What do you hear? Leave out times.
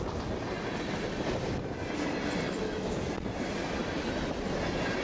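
Freight train of covered hopper cars rolling past close by: a loud, steady rumble of steel wheels on rail, with scattered sharp clicks as the wheels pass over the track.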